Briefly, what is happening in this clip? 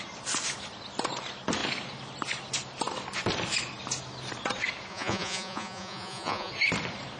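Tennis forehands hit against a practice wall: sharp pops of the racket striking the ball.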